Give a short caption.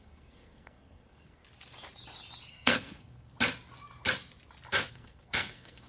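Sharp cracks of a knife blade striking green bamboo as it is cut and split.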